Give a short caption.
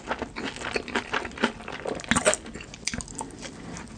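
Close-miked eating of crispy fried food: a steady run of crunchy bites and chewing, with louder crackling crunches in bursts.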